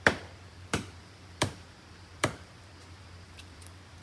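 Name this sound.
wood chopping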